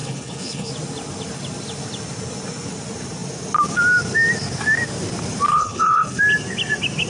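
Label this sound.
whistling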